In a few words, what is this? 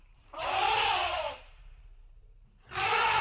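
elephant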